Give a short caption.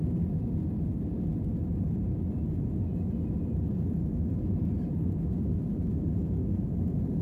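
Jet airliner heard from inside the cabin as it rolls along the runway: a loud, steady, low rumble of engines and wheels on concrete.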